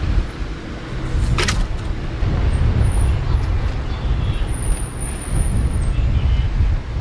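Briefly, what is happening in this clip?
Off-road SUV driving slowly on a dirt trail: a steady low rumble of engine and tyres on dirt.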